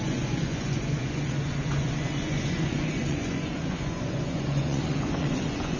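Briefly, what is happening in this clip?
City street traffic: car engines running and passing, a steady low rumble with no single event standing out.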